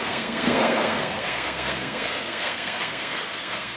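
Wad of cheesecloth rubbing and dabbing glaze across a painted wall in repeated strokes.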